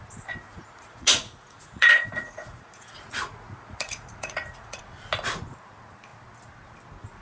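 Hand hammer striking a chisel held on a red-hot piece of metal on an anvil: a series of separate, unevenly spaced metallic blows. The loudest comes about two seconds in and is followed by a brief ring.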